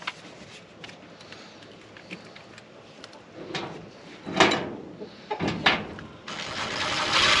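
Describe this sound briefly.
Cordless drill driving a screw to mount a water pump.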